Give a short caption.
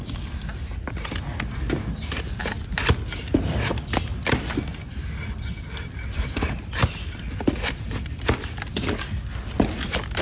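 A sharp flat hoof-paring shovel slicing off shavings of a donkey's hoof horn, in about a dozen short, crisp cutting strokes at irregular intervals, some much louder than others.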